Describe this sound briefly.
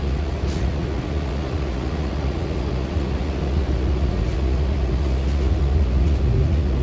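Steady engine and road rumble heard from inside a moving city bus.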